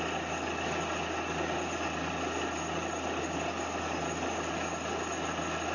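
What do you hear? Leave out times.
Truck-mounted borewell drilling rig drilling, its engine and drill running with a steady, unbroken noise while water and rock cuttings spray out of the borehole.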